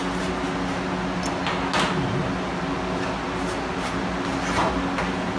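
Two light knocks about three seconds apart as hood pins and their clips are handled on a car hood, over a steady low hum.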